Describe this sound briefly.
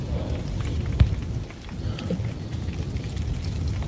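Falling wet snow pattering lightly on leaves, a steady haze of small scattered ticks.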